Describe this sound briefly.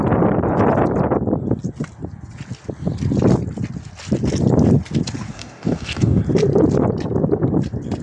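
Horses moving about on muddy ground: a stallion with a mare and foal, hooves and the horses' own sounds coming in irregular bursts. Wind noise on the microphone runs under it.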